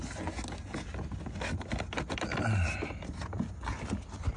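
Rustling with scattered clicks and knocks as a truck's floor mat and carpet are pulled aside by hand close to the microphone.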